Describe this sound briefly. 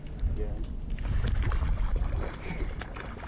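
Wind rumbling on the microphone over open water.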